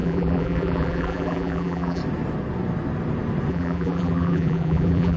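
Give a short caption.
A motor engine running steadily with a low rumble, its pitch shifting slightly as it speeds up and slows.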